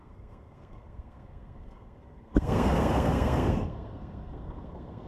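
Hot air balloon propane burner fired in one blast: a sudden roar starting about two seconds in, lasting just over a second, then cut off, over a low steady rumble.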